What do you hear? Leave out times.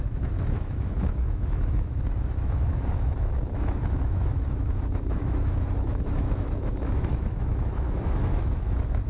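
Wind buffeting the microphone of a motorcycle-mounted camera at road speed, a heavy steady rumble, with the motorcycle's engine running underneath as a faint steady hum.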